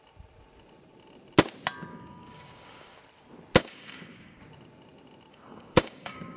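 FN SCAR 16S rifle in 5.56 firing slow, evenly spaced single shots, about two seconds apart, four in all with the last right at the end. A fraction of a second after each sharp crack comes the ringing clang of a steel target being hit.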